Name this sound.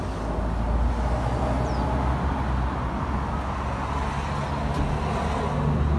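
background rumble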